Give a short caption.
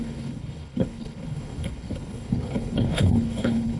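Metal clinks, taps and knocks as the cover plate of an MXUS direct-drive e-bike hub motor is handled and worked into place on the rotor, in clusters with pauses between.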